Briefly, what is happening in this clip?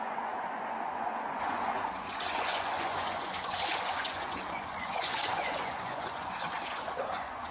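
Wading through knee-deep floodwater: steady sloshing and trickling of water around the legs.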